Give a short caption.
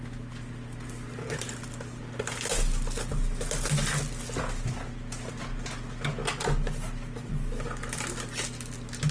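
Handling of a cardboard trading-card hobby box being opened and a foil card pack picked up: scattered sharp clicks and short crinkles of cardboard and foil, over a steady low hum.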